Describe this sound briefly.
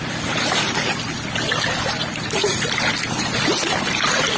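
Gill net hauled by hand over the side of a small boat, water trickling and dripping off the mesh with scattered small splashes.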